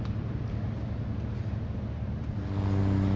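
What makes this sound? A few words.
engine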